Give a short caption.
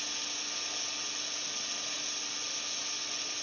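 Industrial waterjet cutter running: its high-pressure water jet cutting through metal plate with a steady hissing noise and a high whine.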